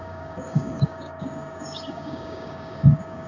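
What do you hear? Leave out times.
Steady electrical hum with a whine of several fixed tones, and a few faint soft knocks scattered through it.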